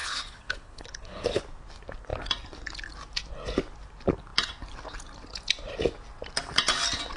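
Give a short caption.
Mukbang eating sounds.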